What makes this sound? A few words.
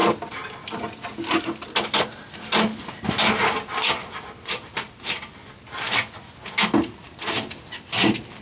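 hand tools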